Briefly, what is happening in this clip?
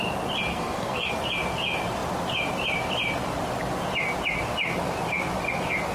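S.M.C. Laguna KB36 ceiling fan running with a steady low hum and rush of air.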